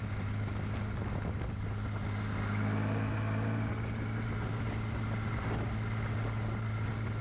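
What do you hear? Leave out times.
John Deere 3140 tractor's six-cylinder diesel engine running steadily on the road while pulling a trailer.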